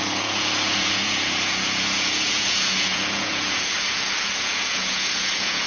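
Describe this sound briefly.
Modified-class pulling tractor's supercharged engines running flat out under load as it drags the weight sled. The engine note is loud and steady, held at one pitch over a dense exhaust rush.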